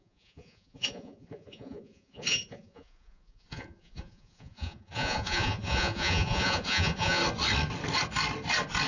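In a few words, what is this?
hand scrubbing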